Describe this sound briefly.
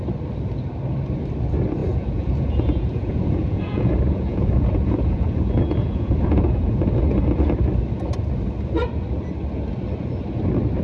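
Steady low rumble of slow, congested city traffic with vehicle engines running, and a few short car-horn toots.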